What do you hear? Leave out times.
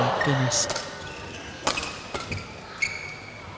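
A long badminton rally: sharp hits of rackets on the shuttlecock and shoes squeaking on the court floor.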